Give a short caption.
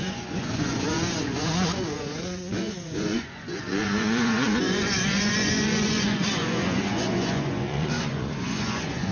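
Motocross bike engine revving up and down through corners, its pitch rising and falling over and over as the rider rolls off into each turn and gets back on the throttle out of it.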